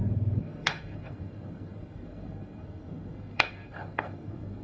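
Kitchen knife slicing through soft blocks of wheat gluten and tapping a plastic cutting board: a few sharp separate clicks, about a second in and a louder one with a weaker follow-up between three and four and a half seconds in.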